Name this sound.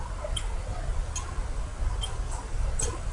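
ticking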